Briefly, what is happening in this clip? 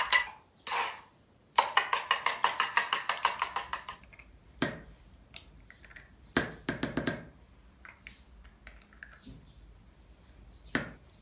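Metal chopsticks beating eggs and milk in a wooden bowl.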